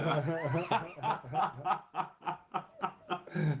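A man laughing: after a moment of laughing voice, a run of short chuckles, about five a second.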